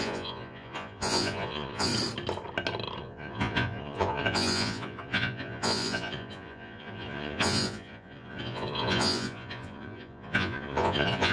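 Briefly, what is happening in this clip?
Glass marbles rolling down a carved wooden zigzag marble track: a continuous rolling rumble with many sharp clicks and clinks as they run through the wooden curves.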